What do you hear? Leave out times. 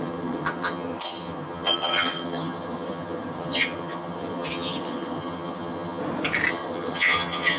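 Hen's eggs being cracked into a glass mixing bowl: a knife blade tapping the shells, and the blade and shells clinking against the glass, in scattered sharp taps throughout.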